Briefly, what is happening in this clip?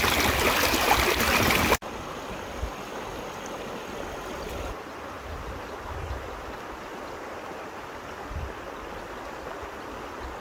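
Flowing stream water.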